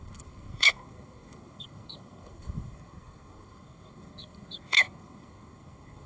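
Two short, loud, harsh bird calls about four seconds apart, with faint high chirps in pairs between them.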